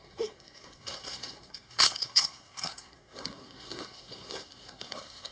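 Close-up eating sounds: a person chewing with crunchy bites while fingers work rice and curry on the plate. Two sharp, loud crunches come about one and a half seconds in, among softer clicks and crackles.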